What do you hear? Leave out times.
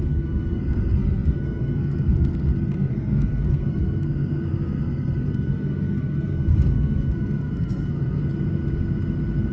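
Jet airliner cabin noise on the ground: the engines running at low power with a steady hum of several held tones over a low rumble.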